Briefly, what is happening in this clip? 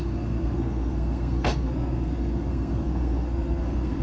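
Steady cabin roar of a Boeing 737-900 in descent, heard from a passenger seat: the CFM56 engines and the rush of air along the fuselage as a deep, even rumble. A few faint clicks sound now and then.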